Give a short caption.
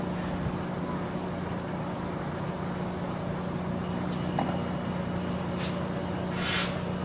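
Diesel commuter train standing at the platform, idling with a steady hum.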